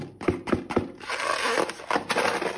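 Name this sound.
crinkling plastic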